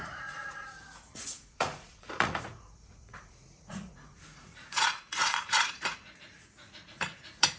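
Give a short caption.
A countertop toaster oven being opened and a metal baking tray of clay pots taken out and handled: a run of knocks, clatters and small clinks.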